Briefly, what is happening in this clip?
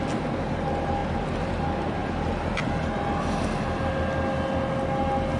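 Marine diesel engines running at work in the harbour: a steady low rumble with a whining tone that fades in and out.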